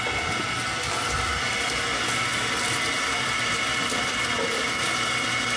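Electric sugarcane juicer running as a stalk of sugarcane is fed through its crushing rollers: a steady motor hum with a steady whine over it.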